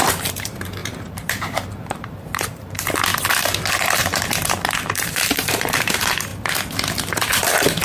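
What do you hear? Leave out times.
A protein-bar wrapper crinkling and tearing as it is opened and peeled back, in several bursts of sharp crackles. Crisp puffed-grain bars crunch as they are broken apart by hand.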